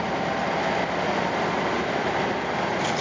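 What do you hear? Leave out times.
Volvo B10M bus's mid-mounted six-cylinder diesel engine pulling the bus along, heard from inside the saloon.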